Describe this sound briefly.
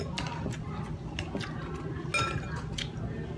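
Metal spoon and fork clinking against a glass bowl and a plate while eating: a few light taps.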